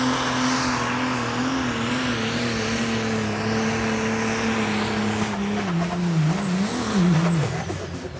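Pro Stock pulling tractor's diesel engine running flat out with a steady high drone. About five and a half seconds in, the revs waver and fall, and the sound fades near the end.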